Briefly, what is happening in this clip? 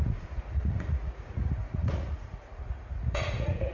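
Plastic toy dog knocked and bumped against a high-chair tray: several sharp knocks with dull thuds between them.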